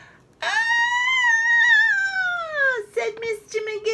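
A woman's voice giving one long, high-pitched 'Aaaah!' cry that starts about half a second in, then slowly falls in pitch. It carries on lower, in a few short broken 'ah' sounds: a read-aloud scream for a character.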